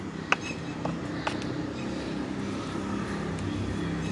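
Steady low engine drone from a motor vehicle, growing slightly louder near the end, with a few sharp clicks in the first second and a half.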